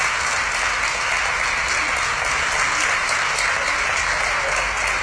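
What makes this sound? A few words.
crowd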